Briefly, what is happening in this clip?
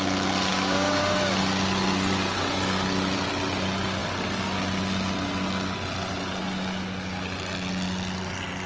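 Diesel engines of two John Deere tractors working under load as they pull against each other, chained together in a tractor tug of war.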